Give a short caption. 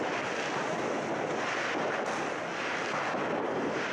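Fireworks: ground fountains hissing as they spray sparks.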